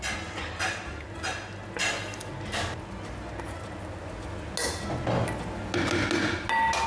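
Metal spatula and stainless-steel bowls knocking and clinking on a steel bench. Soft scraping and taps come first, then a run of sharper knocks in the last three seconds, with one short ringing clink.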